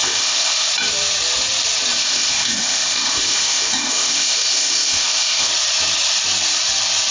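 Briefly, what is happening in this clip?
Beef searing in hot bacon fat in a pot over high heat: a steady sizzle, with three sharp clicks of metal tongs against the pot as the pieces are turned.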